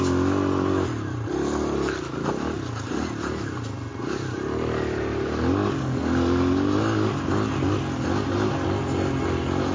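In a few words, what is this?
dirt bike engine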